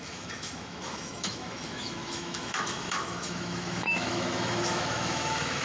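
Sharp metallic clinks, four of them, from a bicycle's crank arm and pedal being handled and turned by hand, over a steady low hum that comes in about two seconds in.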